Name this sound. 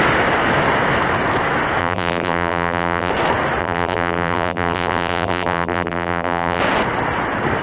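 wind noise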